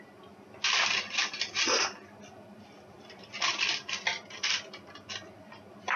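Sticky raw granola mix scraped out of a bowl with a spatula onto a paper-lined baking tray: short bursts of scraping and rustling, about half a second in, around the middle and once more near the end.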